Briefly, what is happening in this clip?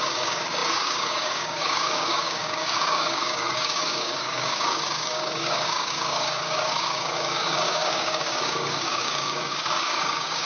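Electric grinder with a 36-grit disc grinding paint off a steel car body panel around a rust hole, down to bare metal: a steady motor whine under the rasp of the disc on the metal.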